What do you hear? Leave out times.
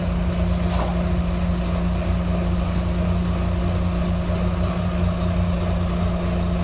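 Volvo B9TL bus's diesel engine idling steadily, heard from inside the passenger cabin as a constant low rumble with a steady hum, while the bus stands still.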